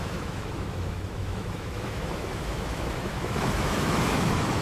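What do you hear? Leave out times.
Rough sea surf breaking and washing against rocky cliffs, a continuous rushing noise.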